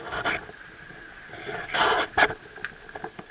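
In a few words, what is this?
skis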